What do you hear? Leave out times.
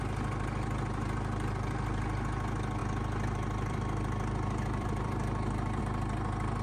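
Preet tractor's four-cylinder diesel engine idling steadily in neutral.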